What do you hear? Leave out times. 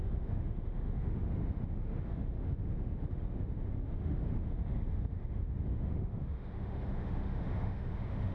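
Single-engine light aircraft's piston engine and propeller running at taxi power.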